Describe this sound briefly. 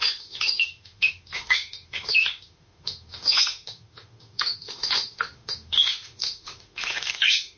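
A budgerigar's feet scratching and clicking on sheets of paper, a rapid, crackly patter of small steps.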